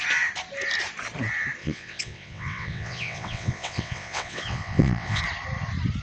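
A bird calling outdoors: several short calls in the first two seconds, then scattered fainter calls, with a low rumble rising near the end.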